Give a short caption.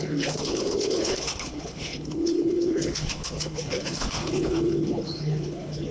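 Sialkoti pigeons cooing.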